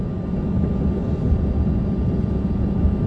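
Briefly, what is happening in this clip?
Steady cabin noise of a small airliner taxiing after landing: the engines hum at idle with a low drone and a thin, steady high whine.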